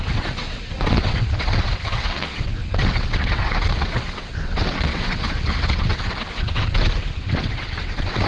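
Downhill mountain bike ridden fast over a rough, broken section of trail: a continuous rumble with frequent knocks, thumps and rattles as the bike takes the bumps and steps.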